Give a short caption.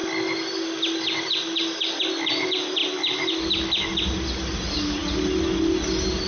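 Tropical forest night ambience: a rapid pulsed trill from a calling frog or insect repeats in three long runs, over a steady high insect drone and a low held hum.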